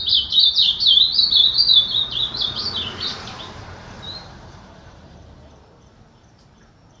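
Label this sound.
ultramarine grosbeak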